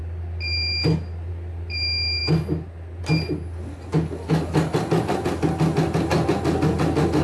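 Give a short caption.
CNY E900 embroidery machine's control panel beeping at several key presses, two of the beeps held longer, as the design is stepped back a few stitches.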